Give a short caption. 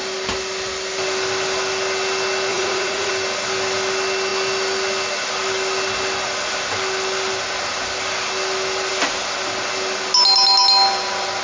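Commercial vacuum cleaner running steadily with a constant hum while sucking up dust, with scattered small knocks and clicks.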